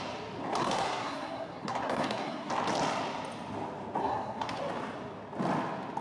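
Racquetball rally: the ball cracking off racquets and the court walls, about six sharp hits roughly a second apart, each echoing in the enclosed court.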